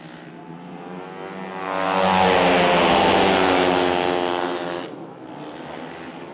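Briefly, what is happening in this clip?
Four-stroke Vespa automatic race scooters passing one after another at high revs, their engine pitch rising and falling through each pass.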